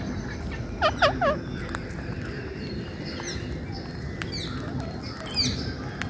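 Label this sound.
parakeet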